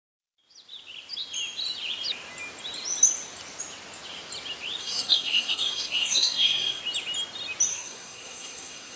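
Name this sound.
birds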